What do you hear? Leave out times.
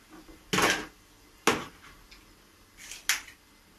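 Scattered knocks and clatters of cucumbers and plastic bowls being handled as cucumbers are packed into a large plastic jar for pickling.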